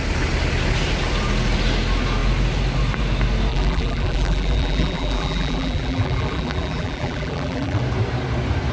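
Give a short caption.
Mitsubishi Fuso FM215 truck's 6D14 inline-six diesel running as the truck pulls slowly up.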